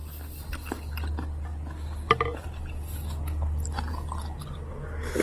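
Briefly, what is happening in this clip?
Someone eating chicken noodle soup close to the microphone: chewing, several noisy slurps and a few sharp clicks, over a steady low hum.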